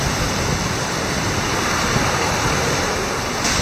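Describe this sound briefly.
Steady rush of wind on the microphone mixed with small sea waves washing onto a sandy shore.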